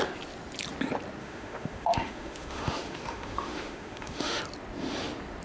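A small cardboard carton of chocolate milk is opened, with a few short clicks and snaps from its plastic cap. Then, from about halfway through, chocolate milk is poured from the carton into a glass already holding milk, a soft pouring splash.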